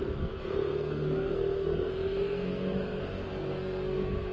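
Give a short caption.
Motor scooter's small engine running as it approaches and passes close by.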